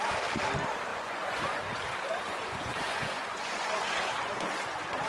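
Wind buffeting the microphone over a steady hiss of water and paddling from kayaks in a canoe polo game, with faint distant shouts from the players.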